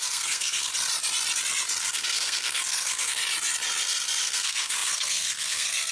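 Trigger steam gun of a 12-bar LPG steam car washer blasting wet steam at close range onto a car bumper: a loud, steady hiss. The washer is set to its wettest steam, for the highest water content.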